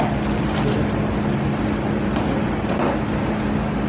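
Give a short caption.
A steady machine hum from the shop's equipment, with a few light clicks and clinks as nut toppings are sprinkled onto a waffle on a ceramic plate.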